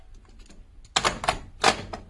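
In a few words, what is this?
hi-fi system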